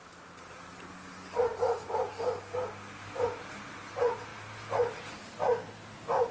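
A dog barking about ten times in a row, quick at first and then spaced out, about one bark every two-thirds of a second near the end.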